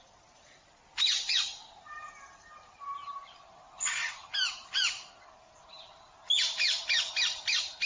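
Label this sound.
parakeet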